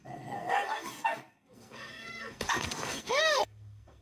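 A dog giving high yelping cries: several short sounds, then two pitched cries that rise and fall, the last one the loudest.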